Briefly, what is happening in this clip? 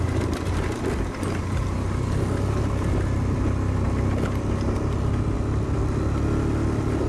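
A vehicle's engine runs steadily while travelling along a road, with a low drone and road noise.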